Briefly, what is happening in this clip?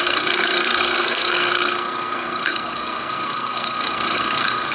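Vertical milling machine cutting a thin plastic block.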